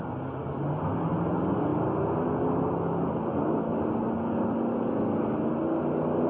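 Demolition derby cars' engines revving and running hard, several at once, their pitch rising and falling.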